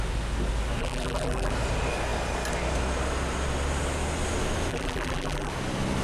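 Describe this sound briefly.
Wind rushing over the microphone on the roof of a moving bus, over the steady low drone of the bus's engine and tyres on the road.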